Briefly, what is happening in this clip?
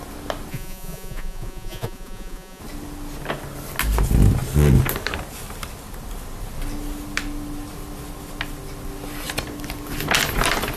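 A large sheet of paper rustling and crinkling as it is handled close to the microphone.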